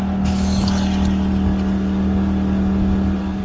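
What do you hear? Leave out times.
Predator portable generator engine running steadily with a low hum.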